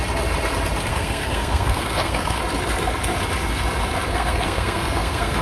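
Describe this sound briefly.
A motor running steadily with a low, even rumble.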